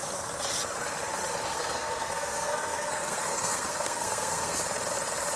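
Live steam engine of a model steam launch running steadily with a rapid, even beat. A thin steady whine joins in about a second in.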